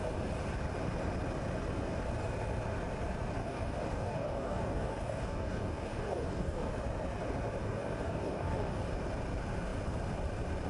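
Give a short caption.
Yamaha YZF-R1M's crossplane inline-four engine running steadily while the motorcycle cruises, heard on board together with steady wind and road noise.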